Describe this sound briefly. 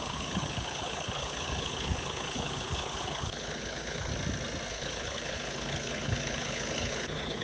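Iveco S-Way 460 tractor unit's engine idling steadily.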